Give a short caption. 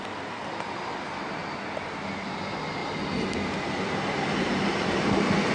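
Electric suburban metro train approaching and pulling in alongside the platform, growing steadily louder. Its whine slides slowly down in pitch as it slows.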